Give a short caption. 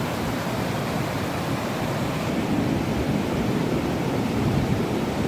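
Stream water rushing and splashing down over rocks in small cascades, a steady roar of white water.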